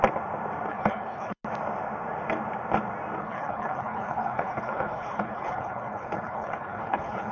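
Steady running noise with irregular clicks and knocks as a sewer inspection camera's push cable and reel are fed in and pulled back. The sound cuts out for an instant about a second in.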